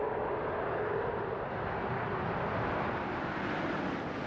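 Space Shuttle orbiter Atlantis gliding in low over the runway just before main gear touchdown: a steady rushing noise, with a faint hum that fades out about half a second in.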